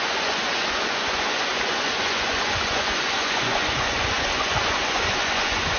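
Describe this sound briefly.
Steady rushing of a small mountain waterfall cascading down a rocky gully.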